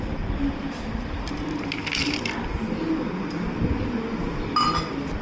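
Dry fried snacks (peanuts, chana and crunchy bits) tipped from a steel bowl clatter onto a ceramic plate about one and a half seconds in. Just before the end, one sharp clink that rings briefly, dish knocking against dish.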